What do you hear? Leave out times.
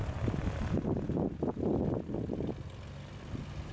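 Cessna 182T Skylane's six-cylinder Lycoming piston engine and propeller running steadily at taxi power.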